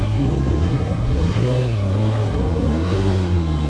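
Motorcycle engine running under load on a rough dirt track, its revs rising and falling again and again as the throttle is worked.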